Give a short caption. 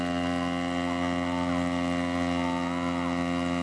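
The 60 cc petrol engine of a hybrid multirotor runs at a steady, unchanging pitch, together with the drone of its propellers, while the craft hovers.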